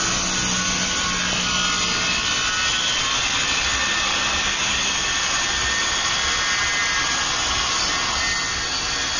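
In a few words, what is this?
circular saw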